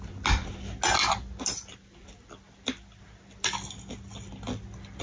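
Chewing and biting into flour-coated fried chicken breast, with a few sharp crunchy clicks about a half and one and a half seconds in and again about three and a half seconds in.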